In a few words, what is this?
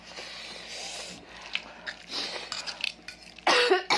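cough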